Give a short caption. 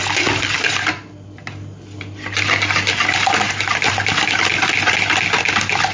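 Wire balloon whisk beating two raw eggs in a plastic bowl.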